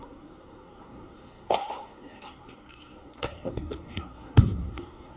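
Glass blender jug and its lid being handled: a few separate clinks and knocks, the loudest a sharp knock with a dull thump near the end.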